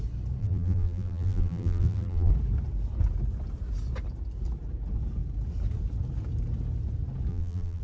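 Car cabin noise while driving over a wet, potholed dirt road: a steady low rumble from the engine and tyres, with an occasional light knock.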